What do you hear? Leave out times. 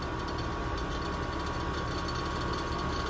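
Rheem heat pump outdoor unit running steadily while the system is being pumped down, with a tapping that comes with a low refrigerant condition.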